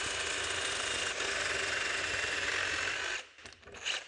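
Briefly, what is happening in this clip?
Power saw with a Diablo carbide blade cutting through a thick steel exhaust flange, a loud steady rasp with a wavering high whine.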